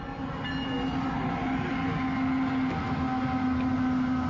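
CSX diesel locomotive at the head of an intermodal train passing close by, running with a steady held tone over a dense low rumble. The sound swells during the first second and then holds level.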